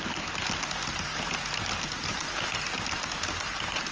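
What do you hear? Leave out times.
HO scale model train running on KATO Unitrack, its wheels and motor making a dense, steady clatter on the track.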